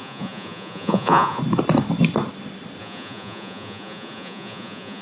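Beagle puppy gnawing on a stag antler chew: teeth clicking and scraping on the hard antler. There is a faint click first, then a cluster of sharper clicks and scrapes in the middle.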